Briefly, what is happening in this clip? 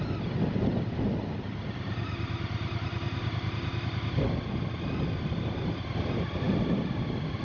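Strong wind buffeting the microphone in uneven gusts, over a motorcycle engine idling steadily.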